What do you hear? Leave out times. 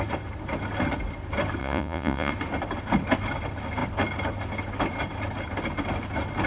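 Hotpoint WMFUG 942 front-loading washing machine tumbling its drum during the heating stage of a 60° wash: water sloshing and wet laundry splashing irregularly as it lifts and drops, over a steady low hum.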